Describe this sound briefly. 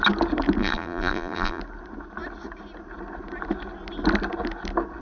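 A bike and its handlebar camera rattling and knocking over a bumpy dirt trail, above a steady low hum.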